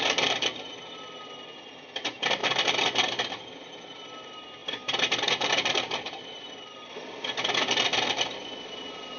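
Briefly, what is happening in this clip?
Sound-decoder recording of a Class 37 diesel's long cold start, played through a model locomotive's small speakers.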